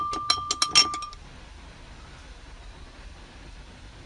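Glass beaker clinking: about eight quick clinks in the first second and a bit, the loudest near the end, over a clear ringing tone of the glass. After that only a faint steady hiss remains.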